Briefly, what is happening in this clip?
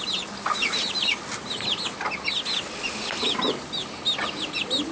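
Bantam chicks peeping in quick runs of short high cheeps, with a broody hen clucking among them.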